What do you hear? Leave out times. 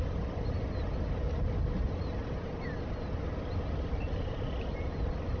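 Low, steady rumble with a faint constant hum, and a few faint, short high chirps scattered through it.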